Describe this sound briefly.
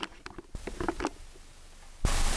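Steady hiss and handling noise from a handheld camera's microphone.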